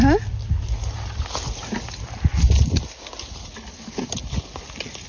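A short voiced 'oh-huh' at the start, then low wind rumble on the microphone that fades about two and a half seconds in, with scattered light clicks and rustles of handling as the camera moves through the guava trees.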